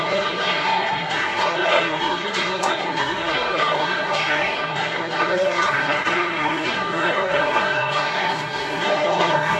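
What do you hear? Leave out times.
A ring of eight church bells, tenor about 20 cwt in the key of D, being change rung: the bells strike in steady succession in a continuous stream, their ringing overlapping.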